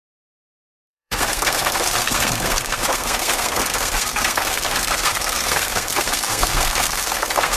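Silence for about a second and a half, then a sudden loud start of heavy rain pelting a moving vehicle's roof and windshield in a dense, steady patter of hits.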